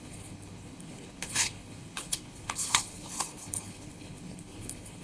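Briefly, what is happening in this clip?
Scattered light clinks and scrapes of a steel spoon and steel bowl against a steel plate while thick ground urad dal paste is scraped out of the bowl.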